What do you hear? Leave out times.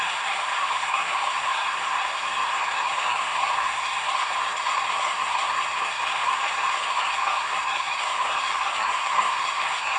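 Roco H0 model of the EDK 750 railway crane running its move-to-transport-position function: a steady whir as the hook is lowered.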